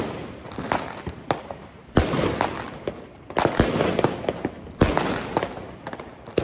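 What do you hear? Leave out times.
A 25-shot salute cake of 0.6-inch tubes from Original firing shell after shell.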